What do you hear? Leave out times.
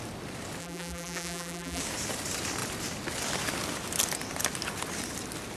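Footsteps and rustling through leaves and undergrowth.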